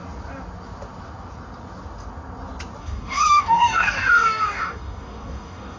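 A young child's high, wavering squeal that slides down in pitch, lasting about a second and a half and starting about halfway through.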